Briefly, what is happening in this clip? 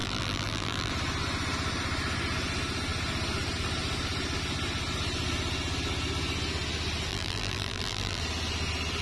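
Sawmill band saw running steadily with its blade cutting lengthwise through a sengon log: a constant low machine hum under a dense hiss of the blade in the wood.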